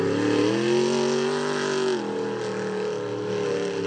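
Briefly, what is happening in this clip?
Mud-bog truck's engine held at high revs as it plows through a mud pit.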